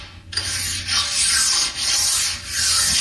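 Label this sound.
sharpening stone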